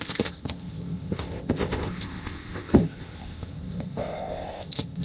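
Close-up handling of a small freshly caught fish and its hook: scattered clicks, rustles and scrapes by hand, with a brief low sound sliding down in pitch about three seconds in, the loudest moment. A steady low hum sets in about halfway through.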